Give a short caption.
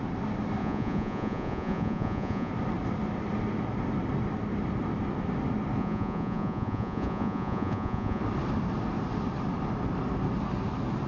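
Steady drone of a car driving at speed, heard inside the cabin: tyre, road and engine noise, with a few faint ticks.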